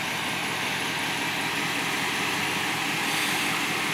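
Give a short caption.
Chevrolet 350 small-block V8 idling steadily in a 1947 Chevy street rod.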